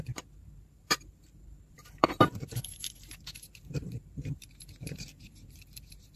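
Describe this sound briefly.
Hands handling metal refrigerant cans and a brass can-tap valve: irregular small clicks, knocks and clinks of metal on metal as the valve is fitted and screwed onto the top of a can.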